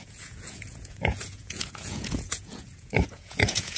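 Wild pig giving a handful of short grunts, spaced out about a second apart.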